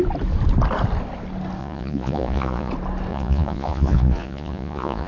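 Sea kayak paddle blades dipping and splashing in calm water, a stroke every second or so, over a steady low hum.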